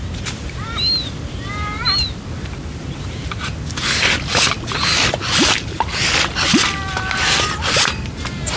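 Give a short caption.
Nipper pump (yabby pump) worked in wet sand: a run of irregular sharp sucking and squelching strokes as the pump is plunged, drawn up and emptied to bring up pink nippers.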